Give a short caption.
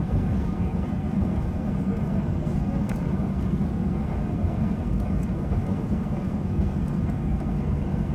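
Cabin noise inside a Ryanair Boeing 737 taxiing: the steady low rumble of the jet engines at taxi power and the wheels rolling along the taxiway, with a faint steady whine above it.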